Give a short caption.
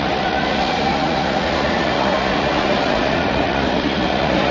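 Hamburg S-Bahn electric train pulling into an underground station. Its rumble and wheel noise echo off the platform and grow steadily louder as it approaches and its cars run past.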